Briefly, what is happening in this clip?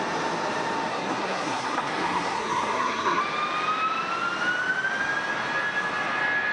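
Jet airliner engines running with a steady rushing roar.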